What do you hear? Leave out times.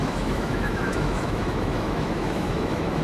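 Steady, dense noise of a busy city street, heard while walking along the sidewalk, with voices of passers-by mixed in.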